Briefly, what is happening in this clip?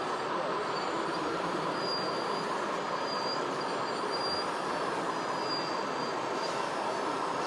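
Scale radio-controlled Scania truck running with its sound module playing a diesel engine.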